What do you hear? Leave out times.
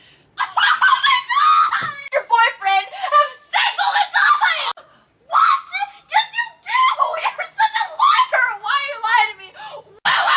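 A young woman's voice in high-pitched, wavering emotional outbursts, somewhere between sobbing and laughing, broken by two short pauses.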